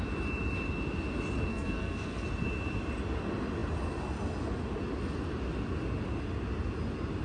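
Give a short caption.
Intermodal freight train's cars rolling past at steady speed: a continuous low rumble of steel wheels on rail, with a few faint, brief wheel squeals.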